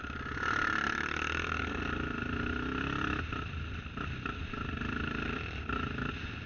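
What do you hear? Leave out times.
Honda XR enduro motorcycle's single-cylinder four-stroke engine running while riding a dirt track, the throttle opening and easing off.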